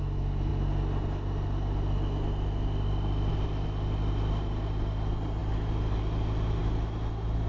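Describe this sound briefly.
BMW R1200RT's flat-twin boxer engine running steadily under way, heard from the rider's seat with wind and road noise.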